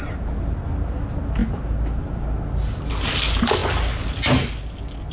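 A fish strikes at the surface with a splash about three and a half seconds in. About a second later comes a single sharp knock, the loudest sound.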